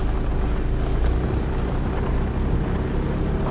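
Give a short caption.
Car engine and tyre noise heard from inside the cabin while driving slowly on an unpaved surface.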